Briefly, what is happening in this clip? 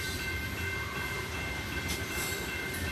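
Freight train cars rolling past, a steady rumble with wheels clacking over the rail joints. A steady high-pitched whine is held over it throughout.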